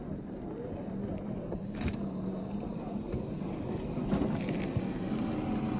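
Electric motor and gear whine of 1/10-scale MST CFX RC crawlers working over rock, with a sharp tick about one and a half seconds in and a few lighter ticks later.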